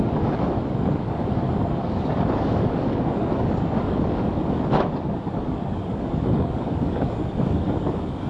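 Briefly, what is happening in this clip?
Road and wind noise of a Milan Mk4 velomobile rolling at speed: tyre rumble on the asphalt with wind buffeting the microphone, a steady low rush.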